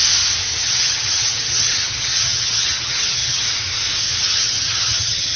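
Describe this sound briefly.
DeVilbiss TE20 HVLP spray gun hissing as it sprays paint in one long continuous pass.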